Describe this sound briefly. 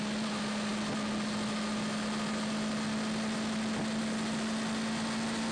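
Yamaha R3's 321 cc parallel-twin engine and exhaust cruising steadily in sixth gear under heavy wind rush.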